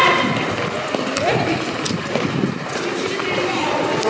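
Indistinct chatter of a tour group, with a few scattered sharp clicks.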